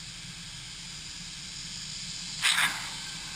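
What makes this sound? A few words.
car wash spray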